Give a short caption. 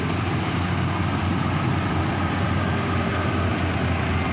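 Yanmar YH850 rice combine harvester running at work close by: a steady, loud din from its diesel engine and its cutting and threshing machinery as it harvests standing rice.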